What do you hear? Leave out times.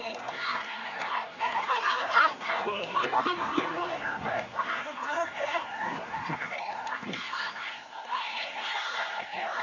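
Many voices of a sideline crowd shouting and calling out at once, overlapping continuously without clear words.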